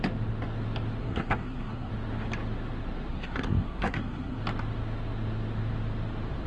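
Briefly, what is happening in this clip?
Scattered light clicks and taps from work on a car.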